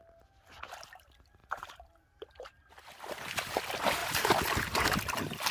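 Splashing and sloshing in shallow muddy water as someone wades through it with quick strides. It starts about two and a half seconds in and grows loud. Before that it is quiet.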